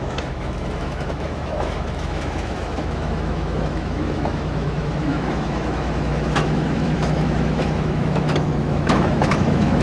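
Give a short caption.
Freight cars being moved through a railyard under a steady diesel locomotive drone, with scattered clanks and knocks from the cars.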